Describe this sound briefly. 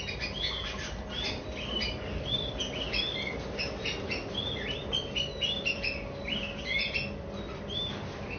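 A roomful of canaries chirping at once.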